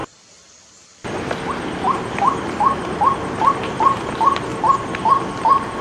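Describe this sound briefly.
White-breasted waterhen calling.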